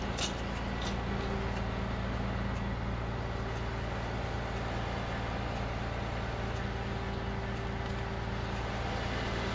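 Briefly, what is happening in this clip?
Rollback tow truck's diesel engine idling steadily.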